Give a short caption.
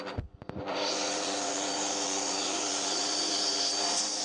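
Household vacuum cleaner running steadily, a constant motor hum with a hissing airflow.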